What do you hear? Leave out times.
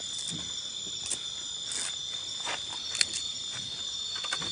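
Steady chorus of night insects, a continuous high shrill trill. A few sharp clicks and taps of hands working over the pan stand out above it.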